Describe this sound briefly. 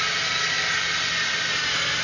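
Cordless drill spinning a carbide-tooth hole saw through wood with hardened fasteners embedded in it.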